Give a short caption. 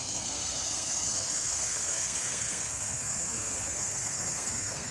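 Water pouring over a low concrete dam spillway and churning white below it.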